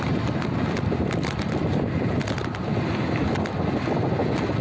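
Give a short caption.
Wind rushing over the microphone while moving along a road, a steady noise with frequent small clicks and rattles.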